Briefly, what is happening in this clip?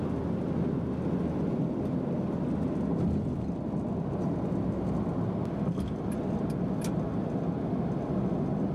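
Steady road and engine noise of a car cruising at highway speed, heard from inside the cabin.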